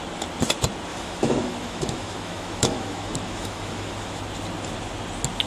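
A scattering of short, light clicks and taps from a plastic-and-metal laptop being handled on a soft surface, a cluster about half a second in, another near the middle and two more near the end, over a steady low room hum.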